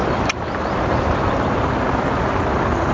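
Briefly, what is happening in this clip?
Heavy rain falling steadily, an even hiss throughout.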